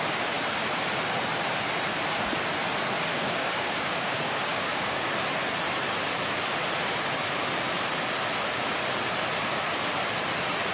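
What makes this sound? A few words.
weir water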